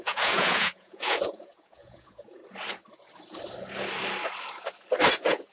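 Shop noises of an old sit-down forklift being moved out through an open overhead door: noisy rattles and scrapes in the first second, a steady mechanical whirr about three to five seconds in, then a loud metallic clank followed by a shorter knock near the end.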